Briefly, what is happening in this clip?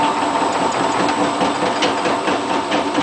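Hotpoint Ultima WT960 washing machine on a 1600 rpm separate fast spin.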